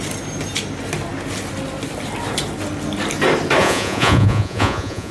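Stainless steel plate and bowls knocking and clanking on a table while rice is mixed by hand, a cluster of several sharp knocks about three and a half to five seconds in, the heaviest a dull thud.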